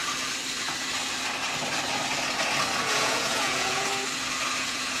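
Battery-powered TrackMaster Skarloey toy engine's small electric motor whirring steadily as it runs along plastic track pulling two wagons.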